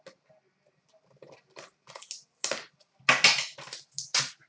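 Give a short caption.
Clear plastic shrink wrap crinkling and tearing as a sealed trading-card box is unwrapped and opened by hand, in irregular crackly rustles with short pauses between them.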